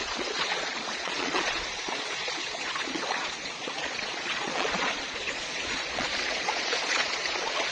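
Shallow river water running steadily, with frequent irregular splashes and sloshes from someone wading knee-deep through the current.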